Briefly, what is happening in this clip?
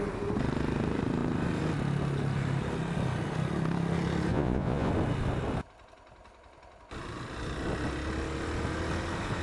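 Motorcycle engine running while riding, under a haze of wind noise.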